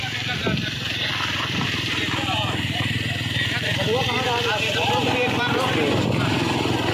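Several small motorcycles running steadily at low speed in a convoy, with people's voices over the engine noise from about one and a half to five and a half seconds in.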